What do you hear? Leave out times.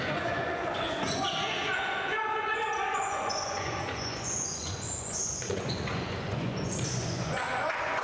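Futsal game sounds in a large, echoing sports hall: players' shouts and calls, with the repeated thuds of the ball being kicked and bouncing on the court floor.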